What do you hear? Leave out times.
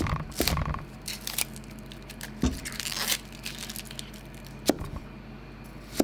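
A yellow onion being trimmed and peeled by hand: several sharp knocks of a kitchen knife on a plastic cutting board, with the dry papery onion skin tearing and crinkling as it is pulled off.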